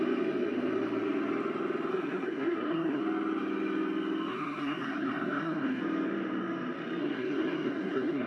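Model RC Leopard 2A4 tank running, its simulated engine sound steady and even, with a step up in level right at the start as the tank pivots in place.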